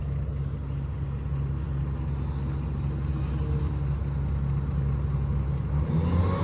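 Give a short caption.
SANY crawler excavator's diesel engine idling.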